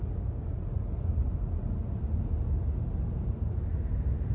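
Inside a car cruising on an open highway: the steady low rumble of tyres and engine in the cabin.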